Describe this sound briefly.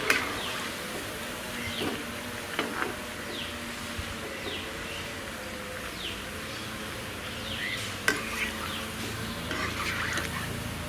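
Banana bondas deep-frying in hot oil in a kadai: a steady sizzle.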